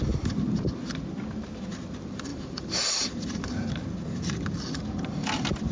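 Light scraping and clicking of a spark plug being threaded in by hand on a socket extension down the plug well of the engine. A few sharp metal clicks come near the end, and a short rushing noise comes about two and a half seconds in.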